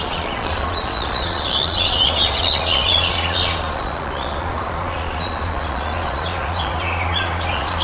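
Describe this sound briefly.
Wild birds singing and calling in the trees.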